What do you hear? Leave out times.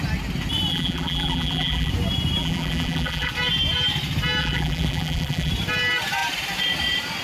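Street crowd noise over a steady low engine rumble.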